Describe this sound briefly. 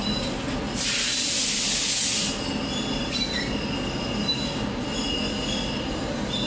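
Surface grinder running with a steady hum.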